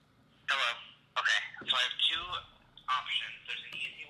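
Speech over a phone's speakerphone: a voice on the call talking in short phrases, thin-sounding and cut off at the top like a phone line.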